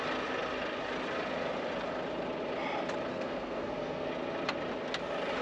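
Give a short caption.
Volvo VNL 760 truck's diesel engine idling steadily, heard at close range beside the cab.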